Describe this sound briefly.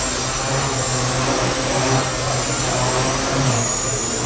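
Gaui Hurricane 200 electric micro RC helicopter flying.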